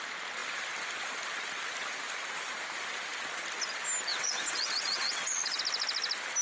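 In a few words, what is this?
river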